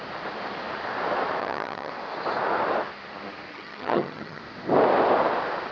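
Wind buffeting the microphone in flight, coming in gusts, with two loud swells and a brief sharp pop just before the second.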